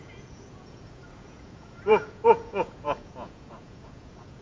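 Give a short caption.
A person's voice.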